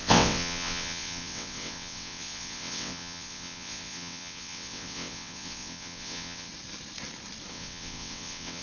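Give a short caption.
Tomahawk steak sizzling over hot charcoal in its final crisping sear, basted with garlic butter.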